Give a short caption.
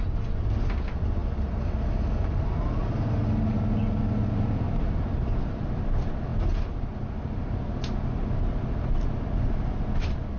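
Cummins ISX12 diesel engine of a commuter coach running at road speed, its pitch stepping up and down several times as the load and speed change, with a few short clicks over the top.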